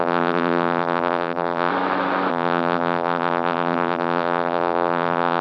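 Electric motor and nose propeller of a radio-controlled ASW-28 scale glider running steadily in flight, a constant hum with several steady tones. It is heard from the onboard camera, with air rushing over the microphone.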